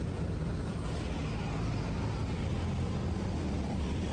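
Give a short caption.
Steady low rumble of road traffic on a city street.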